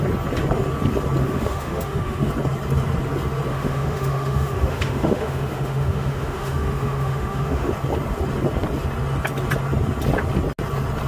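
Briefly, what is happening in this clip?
Fishing boat's engine running steadily with a low hum, with a few faint clicks.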